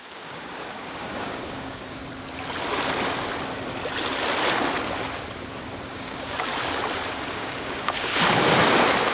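Ocean waves washing in and out, swelling and ebbing three times, fading in at the start and out at the end.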